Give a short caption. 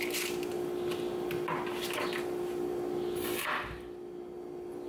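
Chef's knife cutting an onion on a plastic cutting board: scattered sharp knocks of the blade on the board.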